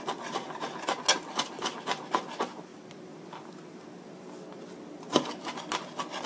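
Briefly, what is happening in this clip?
Chef's knife mincing garlic on a plastic cutting board.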